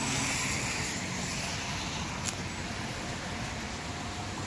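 Steady roar of traffic on a busy multi-lane highway close by, an even wash of tyre and engine noise.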